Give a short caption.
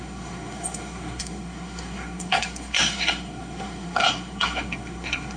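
Small metal parts clinking and clicking as a bolt and nut are fitted into a painted cast-iron lathe bracket on its steel bar: scattered sharp clinks.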